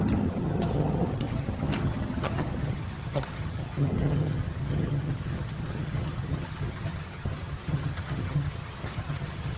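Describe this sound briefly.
Steady heavy rain with scattered drips and splashes.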